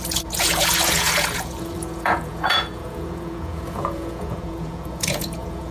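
Water poured into an enamelled pot, a rush lasting about a second, followed by a few short sharp plops and splashes as pieces of pumpkin drop into the water, the last near the end.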